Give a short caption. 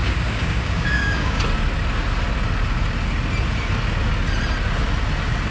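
Diesel engines of sugarcane harvesting machinery running steadily: a cane harvester loading a truck and a tractor towing a cane wagon.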